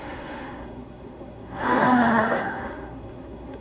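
A woman's deep audible exhale, a breath let out with a faint voiced sigh, about two seconds in and lasting about a second, after a fainter breath in.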